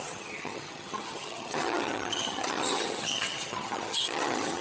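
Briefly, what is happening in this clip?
Tennis rally on a hard court: rackets striking the ball a few times, with players' shoes squeaking and scuffing on the court surface.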